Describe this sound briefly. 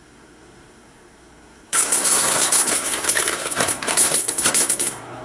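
White chocolate buttons poured from a plastic container into an empty glass bowl.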